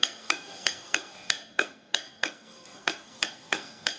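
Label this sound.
hammer on anvil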